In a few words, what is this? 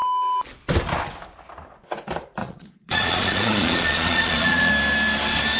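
circular saw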